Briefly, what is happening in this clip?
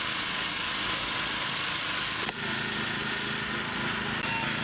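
Engines of emergency vehicles running steadily at the scene of a street accident.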